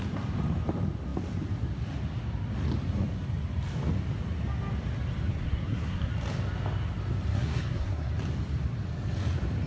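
A convoy of cruiser and touring motorcycles riding past in a steady stream, their engines making a loud, continuous low rumble.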